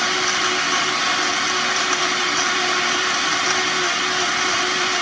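High-powered countertop blender running steadily at full speed, churning a thick mix of frozen berries, frozen banana and ice: a loud, even whir with a steady motor hum underneath.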